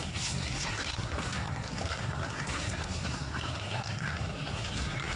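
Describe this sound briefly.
Glass marble rolling down a plastic Hot Wheels track: a faint, steady rolling noise with a few light clicks.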